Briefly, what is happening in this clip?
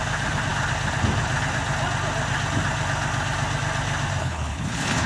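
Old flatbed truck's engine running slowly, pulling a wooden house on its bed and a trailing dolly, with a few sharp clacks.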